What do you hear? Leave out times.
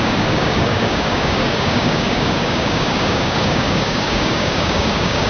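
Waterfall pouring onto rocks close by.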